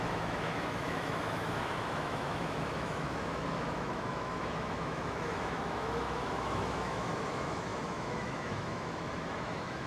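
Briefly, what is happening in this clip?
Steady mechanical noise, dense and unbroken.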